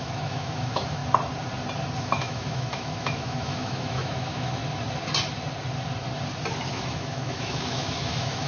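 Fried potato cubes being stirred into sizzling masala in a kadhai with a wooden spatula: a steady sizzle with a handful of sharp knocks of the spatula against the pan.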